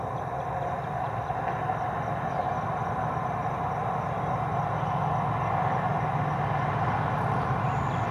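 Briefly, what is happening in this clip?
Distant road traffic: a steady hum of vehicles on a road, slowly growing louder.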